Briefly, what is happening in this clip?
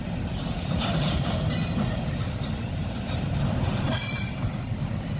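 Union Pacific intermodal freight train's double-stack container cars rolling past with a steady low rumble of wheels on rail.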